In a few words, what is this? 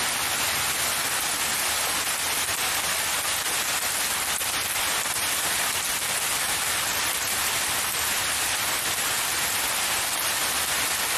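rain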